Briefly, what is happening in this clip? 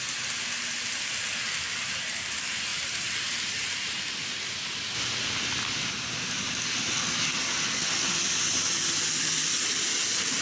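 N gauge model trains running on track.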